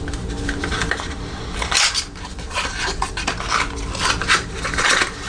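Small cardboard box handled and opened by hand: scattered short scrapes and rustles of cardboard sliding against cardboard.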